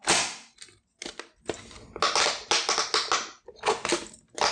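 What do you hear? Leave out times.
Fingers pressing the silicone bubble buttons of handheld speed-push pop-it game consoles: a quick, uneven run of taps and soft thunks with short pauses.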